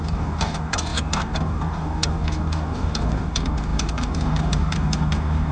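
A hand screwdriver turning a screw into a pine wooden frame, giving a run of sharp, irregular clicks, a few a second. Under it a steady low hum sets in just after the start.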